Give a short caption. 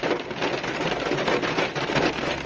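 Rain pattering on a car's roof and glass, heard from inside the car: a dense, steady patter of drops.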